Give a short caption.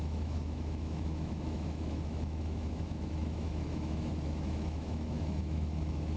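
A single-engine Cessna's piston engine and propeller droning steadily, heard from inside the cabin in flight.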